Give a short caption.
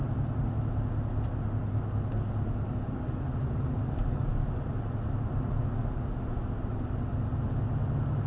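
Car being driven at about 25 mph, heard from inside the cabin: a steady low rumble of engine and road noise that rises and falls a little with speed.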